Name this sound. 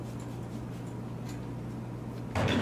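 thump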